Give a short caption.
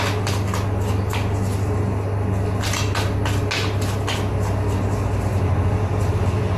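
Tarot deck being shuffled by hand: irregular clusters of quick card clicks and flicks as the cards slide against each other, over a steady low hum.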